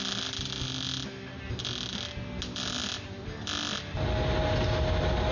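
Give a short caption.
MIG welder arc crackling in short bursts with brief pauses between them, as a steel bracket is welded to sheet-metal floor.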